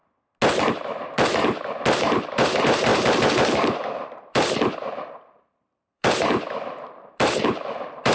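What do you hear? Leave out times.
Daniel Defense Mk18 5.56 short-barrelled AR pistol firing semi-automatic strings, each report sharp with a ringing tail.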